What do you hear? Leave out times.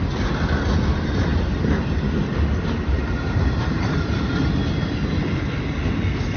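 Freight cars of a manifest train rolling past: a steady low rumble of steel wheels on rail with a running clickety-clack of wheels over the track.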